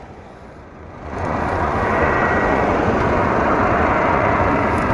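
Twin-engine jet airliner on landing approach: steady jet engine noise that swells about a second in, with a faint whine.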